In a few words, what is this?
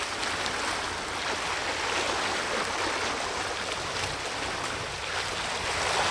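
sea waves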